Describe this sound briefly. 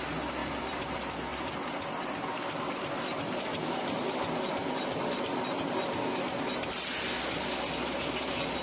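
Automatic desiccant packing machine running: bowl feeders and packing mechanism give a steady, dense mechanical rattle and clatter.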